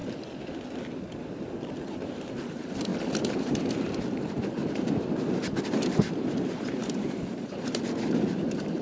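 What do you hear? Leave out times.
Mountain bike rolling fast down a dirt singletrack.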